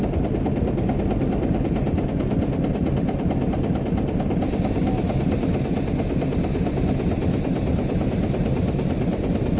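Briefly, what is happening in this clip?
110 hp Case steam traction engine running hard on a brake, its exhaust beating out of the stack in a rapid, steady stream of loud chuffs.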